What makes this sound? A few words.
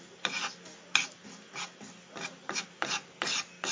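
spatula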